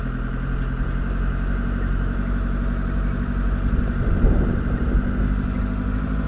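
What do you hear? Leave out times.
Open-sided safari vehicle's engine running steadily as it drives slowly along a grassy track.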